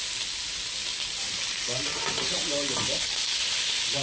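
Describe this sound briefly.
Chopped pork frying in a big pot with a steady, loud sizzle.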